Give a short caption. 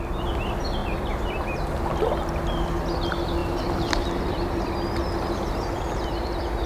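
Shallow river water running steadily over stones and weed, with small birds chirping and trilling throughout.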